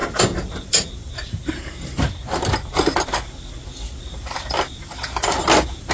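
Small metal parts clinking and tapping on a workbench as they are handled: a scattered series of light sharp clicks and knocks, with a little cluster about two and a half seconds in and another near the end.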